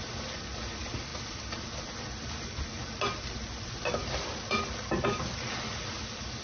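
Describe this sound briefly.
Chopped clam meat sizzling as it stir-fries in a large stainless steel pan, its sauce cooked down.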